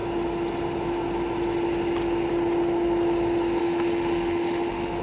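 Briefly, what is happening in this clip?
Steady drone of a boat's engine with a constant hum.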